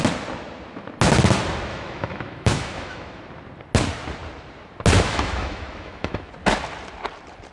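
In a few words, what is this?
fireworks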